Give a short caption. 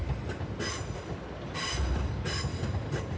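A passenger train running over the station's pointwork: a steady rumble of wheels on rails.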